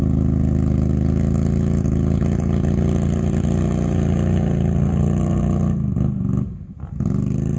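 Quad bike engine running loud and steady under load as it climbs a steep dirt bank. It eases off about six seconds in, gives one short burst of throttle, then drops away near the end.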